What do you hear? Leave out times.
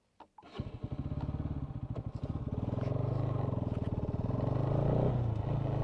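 Motorcycle engine running as the bike is ridden.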